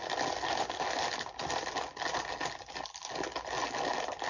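A Funyuns snack bag crinkling and crackling as it is pulled open by hand.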